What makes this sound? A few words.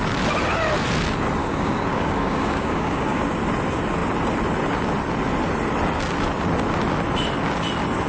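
motorcycle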